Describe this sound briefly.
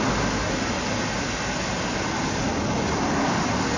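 Narrow-gauge steam tank locomotive 'Spreewald' standing in steam: a steady hiss with a low rumble underneath.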